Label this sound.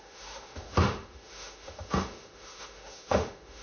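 pizza dough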